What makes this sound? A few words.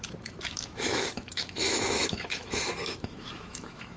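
noodle slurping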